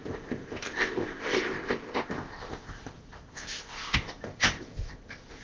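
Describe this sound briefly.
Cardboard box being opened by hand: the lid and flaps scrape and rustle as they slide, with scattered sharp clicks and knocks.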